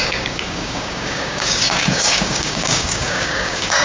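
Scattered faint taps and clicks of a caique parrot nudging a ping pong ball with its beak as it moves about on a fleece blanket.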